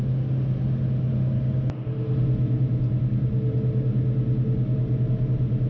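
New Holland T6 tractor's diesel engine running steadily under load, heard inside the cab as a constant low drone, while it drives a flail mower. A single sharp click about two seconds in.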